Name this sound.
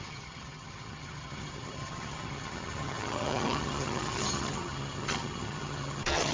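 gunshot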